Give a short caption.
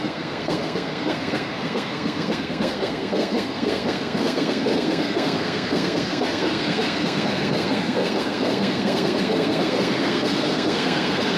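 Passenger coaches of a departing PKP Intercity express rolling past, a continuous rattle and rumble of wheels on the track that gets gradually louder.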